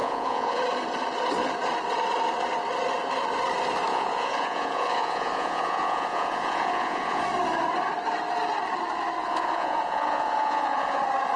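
Electric winch on a Jeep's front bumper whirring under load as it reels in its cable and pulls the half-submerged Jeep out of the water. The whine wavers and sinks in pitch near the end.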